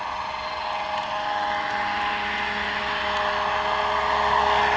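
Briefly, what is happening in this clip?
Scale AS350 RC helicopter, 700 size, in flight: a steady whine from its motor and spinning rotors.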